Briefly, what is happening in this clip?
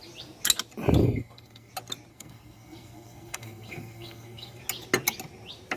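Sharp metal clinks of tools and gear parts being handled inside an open Sifang power tiller gearbox while a pinion and its circlip are worked free.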